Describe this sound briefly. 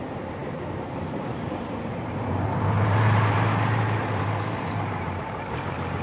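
Street traffic: two cars pass close by.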